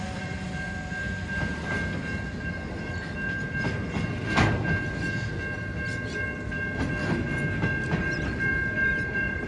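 Container wagons of a Pacific National freight train rolling past at a level crossing: a steady rumble with a few sharp clacks from the wheels, the loudest about four and a half seconds in.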